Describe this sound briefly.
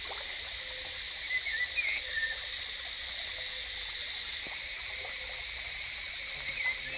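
Forest ambience: a steady high-pitched insect drone.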